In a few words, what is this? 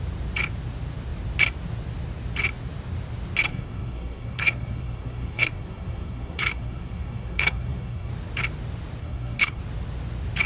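clock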